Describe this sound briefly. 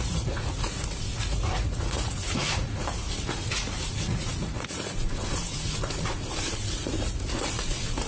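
Fluffy slime made of white glue and shaving cream being stretched, folded and squeezed by hand, giving off irregular small clicks and pops, with a few louder snaps.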